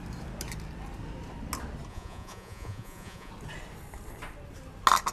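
Spoon and chopsticks clinking against a bowl and pot while eating noodles: a few light clinks, then a louder ringing one near the end, over a steady low background rumble.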